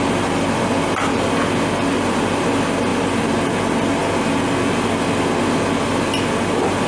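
Small handling sounds as wires are tied with a cable tie on the heater's plastic housing: one sharp click about a second in and a few faint ticks near the end, over a steady background hum.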